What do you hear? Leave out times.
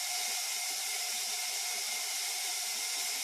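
Steady high-pitched machine whine over a loud hiss, holding level with no change in pitch: industrial machinery running at a CNC router.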